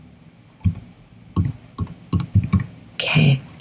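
Computer keyboard keys being typed: about seven separate keystroke clicks, unevenly spaced, starting about a second in.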